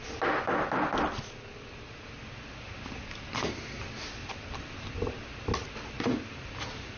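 A stack of Topps Finest baseball cards being handled and flipped through by hand: a short patch of rustling about half a second to a second in, then a few scattered sharp clicks and taps as the cards are moved.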